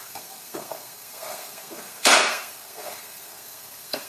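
A few faint clicks, then one sharp knock about two seconds in with a short ringing tail: a lacquered MDF TV-stand compartment being handled and shut.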